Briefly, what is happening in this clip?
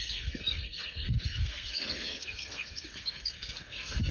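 Birds chirping steadily in the bush, with a few low thumps of noise now and then.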